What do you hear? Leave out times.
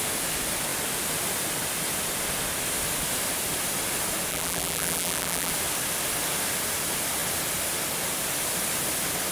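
Inversnaid waterfall pouring over rock into its plunge pool: a steady, unbroken rush of falling water.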